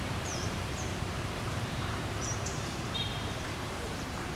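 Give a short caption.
Outdoor ambience.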